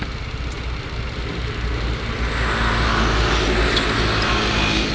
Night shop, Night outside the convenience store, Traffic sound, Frog croak
Binaural recordings, Sony PCM D100+ Soundman OKM II